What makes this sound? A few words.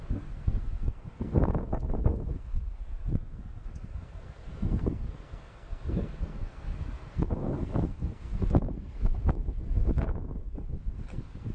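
wind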